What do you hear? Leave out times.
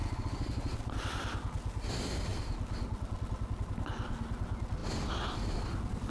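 Motorcycle engine running with a steady, rapid low firing pulse. A rushing noise swells and fades several times over it.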